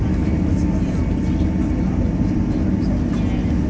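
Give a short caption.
Cabin noise inside a Thalys TGV passenger car running at speed: a steady low rumble from the wheels and running gear on the track.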